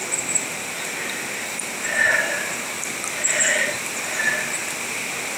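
Steady hiss of flowing river water, with two short, faint calls about two and three and a half seconds in, and a third weaker one near the end.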